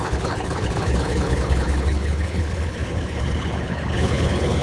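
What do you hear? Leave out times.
Diesel engine of a 1998 Morbark 1300 tub grinder running steadily.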